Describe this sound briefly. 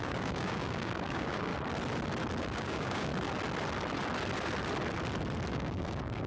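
Loud, steady wind buffeting a phone's microphone held out of the window of a moving car.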